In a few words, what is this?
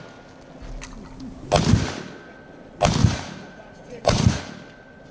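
rifle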